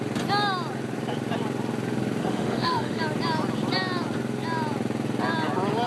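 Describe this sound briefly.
A go-kart's small engine runs at a steady pitch.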